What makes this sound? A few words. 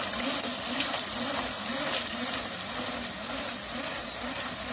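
boat propeller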